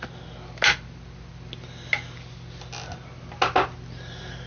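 Metal clicks and light knocks of a shotgun trigger group being worked up into the receiver of a Hatfield SAS .410 semi-automatic, a tight fit. There are a handful of separate clicks, the loudest about half a second in, and a quick double click near the end.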